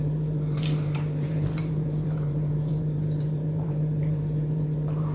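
Eating sounds: a person chewing a sandwich and licking her fingers, with small mouth clicks and one sharp smack about half a second in, over a steady low hum.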